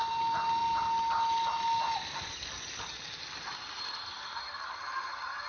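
Sound decoder of a Märklin H0 S 3/6 model steam locomotive playing through its small speaker. A steam whistle is held steadily and cuts off about one and a half seconds in, over a steady chuff of about two to three beats a second, and then running hiss continues.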